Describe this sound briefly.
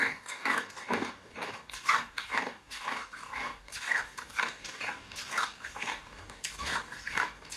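Hard clear ice, frozen in a plastic water bottle, being bitten and chewed: a rapid run of sharp crunches and cracks.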